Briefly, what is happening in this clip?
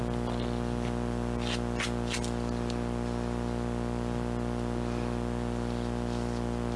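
A steady low hum made of many evenly spaced tones.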